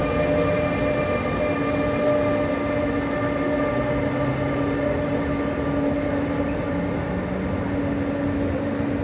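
ÖBB class 1116 Taurus electric locomotive accelerating away with a Railjet: its traction converter whines in several steady held tones over the rumble of the wheels on the rails.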